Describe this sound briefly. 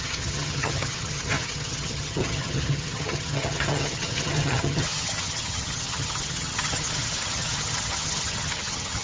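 Tofu slices sizzling in oil in a frying pan.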